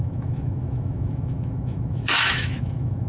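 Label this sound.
hum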